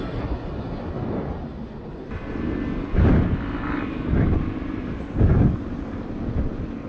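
Enduro dirt bike engine running while riding along a dirt track, mixed with wind rumble on the helmet-mounted microphone, with several loud surges of rumble.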